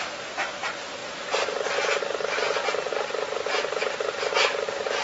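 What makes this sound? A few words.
marker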